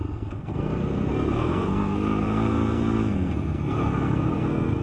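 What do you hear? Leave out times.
Yamaha sport quad's engine, heard from the rider's seat.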